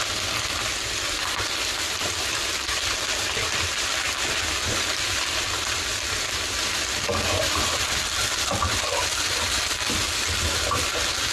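Chopped cabbage and bacon sautéing in a skillet with bacon grease and olive oil: a steady sizzling hiss. In the second half a spatula stirs and scrapes the pan with scattered clicks.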